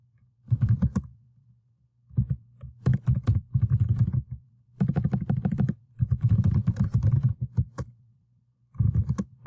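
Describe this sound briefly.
Typing on a computer keyboard: several bursts of rapid keystrokes with short pauses between them.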